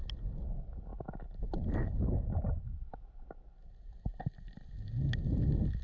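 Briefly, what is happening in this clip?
Underwater sound picked up by a camera's microphone beneath the surface: a muffled low rumble of water movement that swells and fades in surges, with many scattered sharp clicks and crackles.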